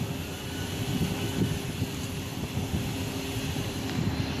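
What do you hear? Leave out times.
Bulk cement ship's unloading machinery running: a loud, steady drone with a constant hum over a low rumble.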